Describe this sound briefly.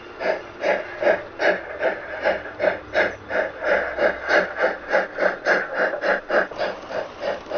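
G-scale model steam locomotive chuffing.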